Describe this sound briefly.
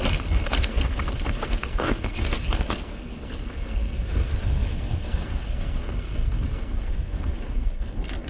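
Mountain bike running down rocky singletrack: a steady rumble of wind and tyres over dirt and rock.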